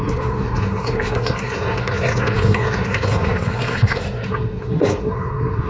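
Foldable mini washing machine agitating a load of a quilt and towels: water sloshing and trickling in the tub, with little motor noise heard over it. Two sharp knocks sound about four and five seconds in, the second the loudest.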